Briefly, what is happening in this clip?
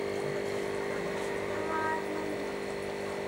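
Steady electrical hum of a running aquarium pump or filter.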